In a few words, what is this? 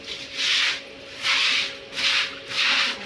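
broom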